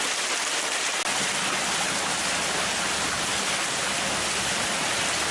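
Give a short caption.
Heavy rain falling, a steady even hiss.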